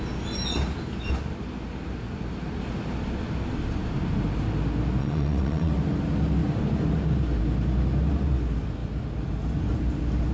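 Cabin sound of a Mercedes-Benz Citaro O530G articulated bus's diesel engine, idling with a low drone and then pulling away, the drone building and getting louder over several seconds before easing slightly about eight and a half seconds in. A couple of sharp knocks sound about half a second in.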